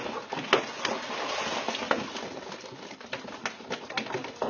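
A hooked piranha splashing at the water's surface as it is hauled out on a hand line, with scattered sharp knocks.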